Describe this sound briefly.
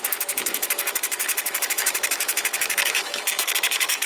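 Hand ratchet wrench clicking as a hot-dip galvanized lag bolt is cranked into a timber knee brace by hand: a long run of quick, even clicks.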